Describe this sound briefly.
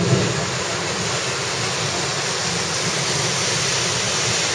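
Heavy rain falling steadily in a constant hiss, with gusty wind buffeting the microphone in an uneven low rumble that swells and fades.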